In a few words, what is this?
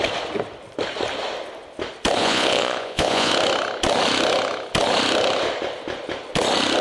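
pistol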